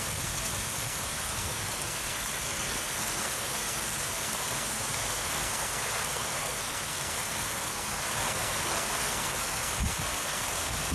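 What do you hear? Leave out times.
Torrential rain falling steadily, a dense even hiss of rain on the street, lawns and roofs.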